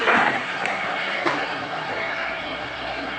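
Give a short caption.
Demolition-site noise: a steady machinery drone under background voices, with scattered sharp knocks.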